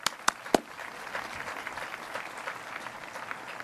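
Crowd applauding, with four loud, close hand claps at the microphone in the first second and then a steady spread of many claps from further off.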